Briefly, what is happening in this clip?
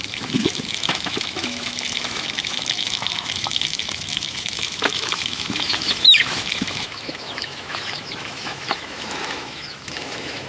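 Fat sizzling in a wok over a wood fire, a steady hiss with scattered clicks and knocks.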